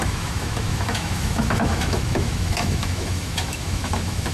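Irregular light clicks and taps of a hand tool and small metal hardware as the splash guard's bottom nut is worked loose and unscrewed, over a low steady background hum.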